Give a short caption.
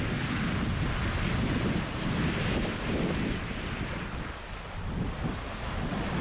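Wind buffeting the microphone in irregular gusts over the rushing wash of sea water around the bow of a square-rigged brigantine under sail.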